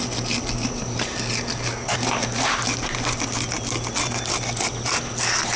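Knife cutting along the back of a bighead carp, a run of faint irregular crackles and scrapes starting about one and a half seconds in.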